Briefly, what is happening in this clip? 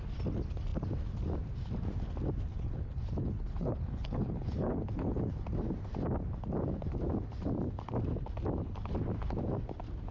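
A horse's hooves striking a grass track in a steady run of hoofbeats, with wind rumbling on the microphone.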